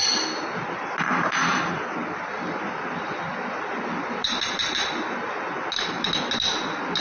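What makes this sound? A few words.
spoon and bowl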